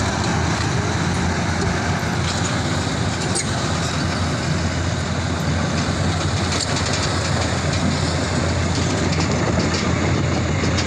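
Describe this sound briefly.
Heavy diesel engine running steadily with an even, unbroken drone.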